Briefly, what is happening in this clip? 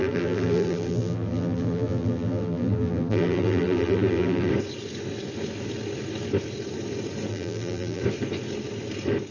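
Sandpaper held by hand against a wooden bowl of ash, mahogany and walnut spinning on a wood lathe: a steady scratchy hiss over the lathe motor's hum.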